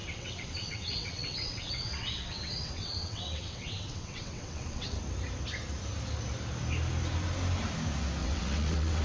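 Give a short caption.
Outdoor ambience: small birds chirping in short clusters of quick notes over a steady high insect drone and a low rumble.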